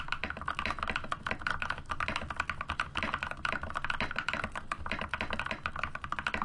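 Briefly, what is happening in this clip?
Fast, continuous typing on a modded TM680 mechanical keyboard with hand-lubed, filmed Gateron Pro Milky Red linear switches and PBT XDA-profile keycaps.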